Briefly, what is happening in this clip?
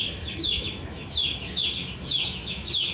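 Birds chirping over a steady high insect whine.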